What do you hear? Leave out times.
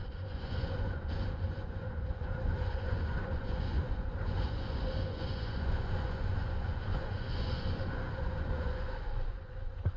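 Wind buffeting the camera's microphone during a fast downhill ski run, a steady low rumble with a high whistle over it, mixed with the hiss of skis carving the snow.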